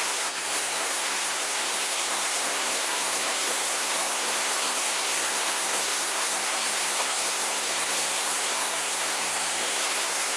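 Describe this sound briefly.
Steady rain falling: an even, unbroken hiss with no thunder or single drops standing out.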